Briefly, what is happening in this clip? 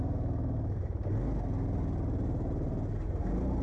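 Motorcycle engine running on the move, its pitch rising and falling as it speeds up and eases off.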